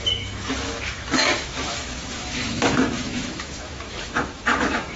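A few faint, short knocks and clatters of a small plastic basket against a plastic step platform.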